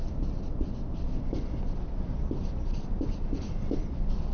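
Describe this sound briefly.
Handwriting on a classroom board: a steady run of short strokes over a low room hum.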